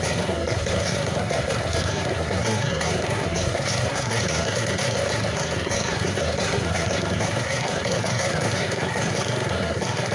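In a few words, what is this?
chainsaw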